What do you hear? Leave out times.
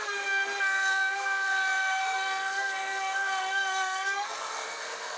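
Electric woodworking power tool running with a loud, steady high whine while cutting wood, its pitch dipping slightly under load.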